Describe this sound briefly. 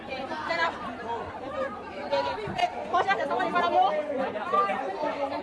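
Overlapping chatter of a group of young people talking and calling out over one another, with no single clear voice.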